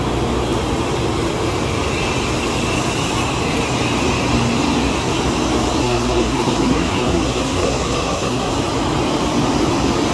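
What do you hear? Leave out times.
Taiwan High Speed Rail 700T electric train pulling out of the platform and gathering speed, a steady loud running hum.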